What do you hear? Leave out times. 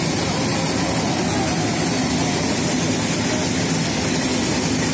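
Steam hissing and rushing steadily from a standing Nilgiri Mountain Railway steam locomotive.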